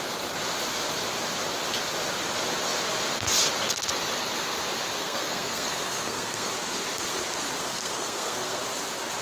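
Steady rain falling on trees and rooftops, an even hiss. A short cluster of sharp clicks about three and a half seconds in.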